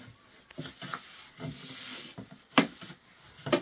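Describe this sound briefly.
Irregular knocks, taps and rubbing of things being handled.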